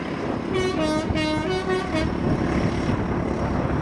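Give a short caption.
BR Class 14 diesel-hydraulic locomotive D9539 working hard as it hauls a train past, its diesel engine making a racket.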